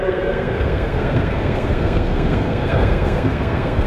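A steady, even background rumble and hum with a few faint steady tones running through it, unchanging throughout.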